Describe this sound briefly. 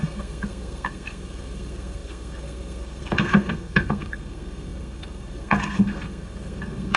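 A wooden spatula knocking and scraping against a ceramic-coated frying pan as fried rice is scooped out to serve.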